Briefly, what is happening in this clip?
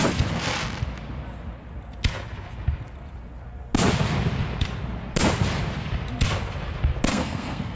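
Aerial fireworks shells bursting at close range.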